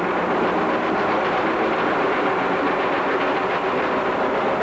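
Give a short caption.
Raw black metal cassette-demo recording: distorted guitars in a dense, unbroken wall of noise, dull and muffled in the top end.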